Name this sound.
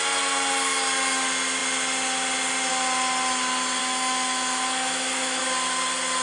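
router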